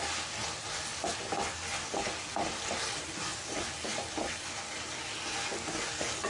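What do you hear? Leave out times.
Mutton in a thick onion-tomato masala sizzling on high flame in a nonstick kadai while a wooden spatula stirs it, with frequent short knocks and scrapes of the spatula against the pan. The masala is being fried hard until the tomatoes break down.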